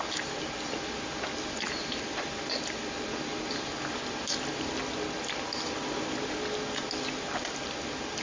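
A person eating spicy instant ramen noodles close to the microphone: slurping and chewing, with scattered wet smacks and clicks.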